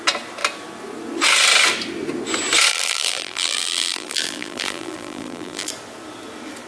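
Cordless ratchet whirring in two short, loud bursts and a quieter third as it backs out the 10 mm bolts of a 1983 Honda ATC70's rear brake drum cover. Light clicks of socket, bolts and cover come between and after.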